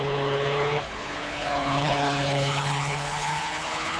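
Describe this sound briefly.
Classic racing motorcycle engine accelerating.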